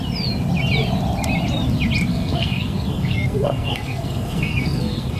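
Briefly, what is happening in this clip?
Gambel's quail chicks peeping: many short, high chirps in quick succession, over steady low background noise.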